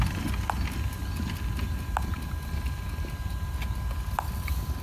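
Low wind rumble on the microphone with three sharp clicks, about one and a half to two seconds apart, and a faint steady high whine underneath.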